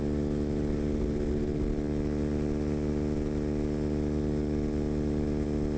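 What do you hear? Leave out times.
Freedom Fighter 200 EFI motorcycle's engine and open exhaust, its factory silencer baffle removed, running steadily in sixth gear at highway cruising speed. The pitch and loudness hold level throughout, with no shifting or revving.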